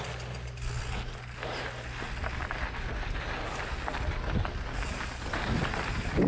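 Mountain bike rolling fast down a rough dirt trail: a steady low tyre hum with scattered clicks and rattles from the bike over the bumps. About six and a half seconds in, wind buffeting on the helmet camera's microphone gets suddenly much louder.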